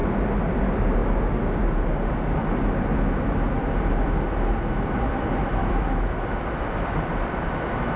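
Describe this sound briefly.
Subway train pulling into an underground platform.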